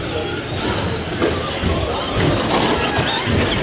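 Traxxas Slash short-course RC trucks racing: the whine of their electric motors over tyre noise, with several sharp knocks, the loudest about three and a half seconds in.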